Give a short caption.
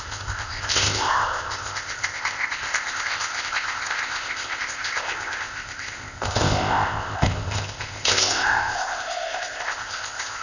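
Kendo bout: fencers' kiai shouts, stamping footwork thudding on the wooden gym floor, and a few sharp cracks of bamboo shinai strikes, echoing in a large hall.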